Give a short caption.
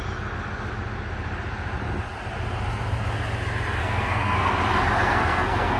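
CSX freight train passing: a steady low rumble of diesel locomotive and wheels on the rails.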